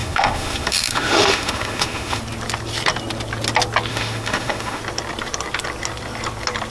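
Ratchet wrench with a spark plug socket clicking in runs of quick light ticks, with a few sharper knocks near the start, as a spark plug is unscrewed from the cylinder head.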